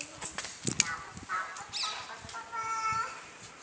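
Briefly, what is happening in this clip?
Long-coated German shepherd puppy whining in several short high-pitched calls.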